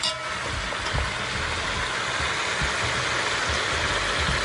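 Beef ribs sizzling steadily as they brown in a metal pot, with one sharp clink of a metal meat fork against the pot just after the start.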